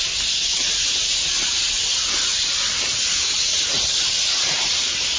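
Massed calls of a roosting bat colony in the tree canopy, blending into a steady high-pitched hiss-like din; the bats are still in the tree.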